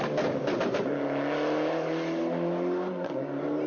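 Proton rally car going by at speed, with a rapid run of sharp pops and crackles as it passes. The engine note then climbs, drops back at a gear change and climbs again as the car pulls away.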